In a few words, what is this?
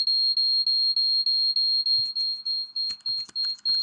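audio feedback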